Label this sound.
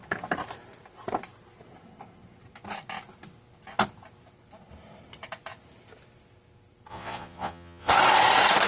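cordless drill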